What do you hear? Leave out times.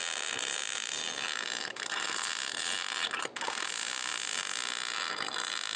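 MIG welder arc crackling as short tack welds are laid on car-body steel, the arc stopping briefly and restarting a few times.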